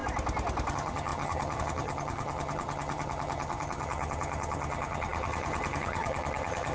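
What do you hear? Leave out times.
Engine running with a rapid, even chugging beat that holds steady without a break.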